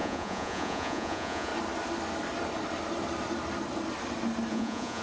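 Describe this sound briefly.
Rebuilt Bulleid Pacific steam locomotive 34052 moving slowly, with a steady hiss of steam and an even clicking of wheels over the rail joints.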